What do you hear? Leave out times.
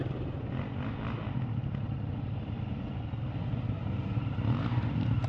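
Several off-road motorcycles ride in a line through mud and standing water, engines revving up and down.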